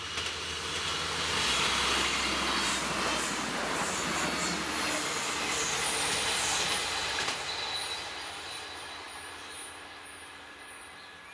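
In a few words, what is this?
train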